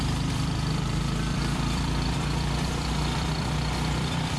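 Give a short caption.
Vehicle engine running loudly, heard from on board while travelling.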